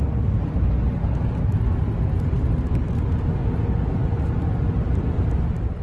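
Steady engine and road noise of a moving pickup truck, heard from inside the cab, mostly a low rumble.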